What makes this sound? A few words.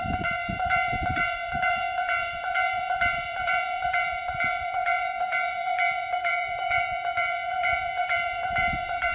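level crossing alarm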